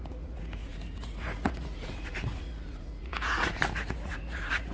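Paper pages of a picture book being turned by hand: a few soft rustles, then a louder flurry of paper crinkling and rustling about three and a half seconds in.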